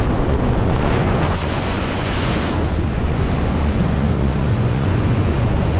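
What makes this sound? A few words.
wind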